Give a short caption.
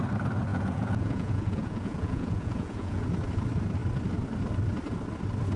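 Homemade motorised rail cart rolling along railway tracks: a steady, loud rumble of its small engine and wheels running on the rails.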